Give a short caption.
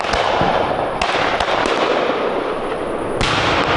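Large professional fireworks display firing without a break: many sharp bangs in quick succession over a continuous dense crackle.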